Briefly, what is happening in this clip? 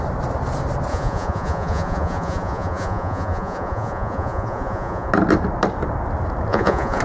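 Metal wrenches being set back into a plastic toolbox's wrench rack.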